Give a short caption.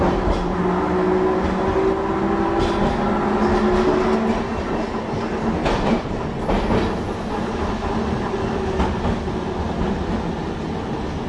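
Hankai Tramway Mo 351-class tram running, its nose-suspended traction motors giving a whine that rises and falls in pitch. Steel wheels clack now and then over rail joints.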